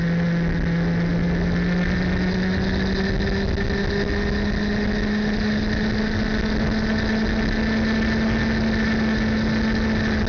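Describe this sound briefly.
Two-stroke racing kart engine running hard, heard from on board; its pitch climbs steadily as the revs build.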